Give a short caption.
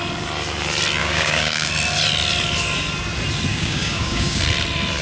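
SAB Goblin 630 electric RC helicopter in 3D aerobatic flight: the motor and rotor whine rises and falls in pitch again and again as it works through the manoeuvres.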